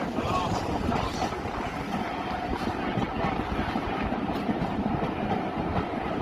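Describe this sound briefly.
Class 25 diesel locomotive D7612, a Sulzer six-cylinder diesel, running hard with its train.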